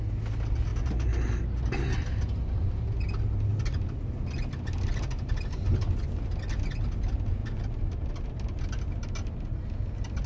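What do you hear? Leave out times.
Engine and road rumble inside a moving bus, with rattles and knocks and a few louder swells.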